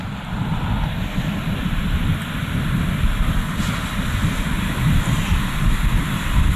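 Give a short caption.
Wind rumbling on the microphone over the steady hiss of a Jetboil gas stove heating water.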